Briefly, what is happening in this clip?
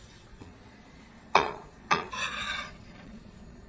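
A metal spoon clinking against a plate as it scoops into the fried liver.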